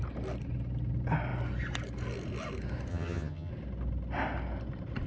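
Hard breathing in short gasps, about five of them, over scraping and rustling from a spinning reel being cranked against a hooked fish, with a steady low rumble underneath.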